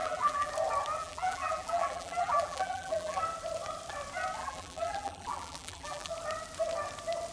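A pack of beagles baying as they run a rabbit's track, several hounds giving tongue at once in overlapping calls. Frozen rain ticks on the brush and on a coat.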